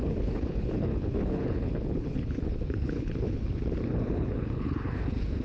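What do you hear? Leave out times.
CCM 604 supermoto's single-cylinder Rotax engine running under way, mixed with heavy wind rush on the microphone.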